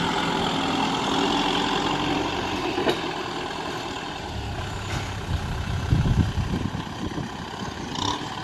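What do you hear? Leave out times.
Kubota M6040SU tractor's four-cylinder diesel engine running while the tractor shoves loose soil with its blade.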